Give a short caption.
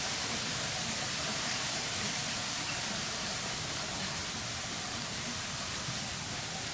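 Steady rushing hiss of running water in a bird enclosure's pool and stream.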